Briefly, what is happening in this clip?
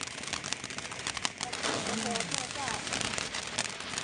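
Red Star ground fountain firework burning: a steady hiss of spraying sparks with rapid, dense crackling pops.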